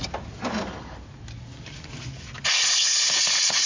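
Compressed air hissing from a blow gun with a long nozzle, blowing out a freshly tapped head bolt hole in the engine block. The loud, even blast starts suddenly about two-thirds of the way in, after a stretch of faint handling clicks.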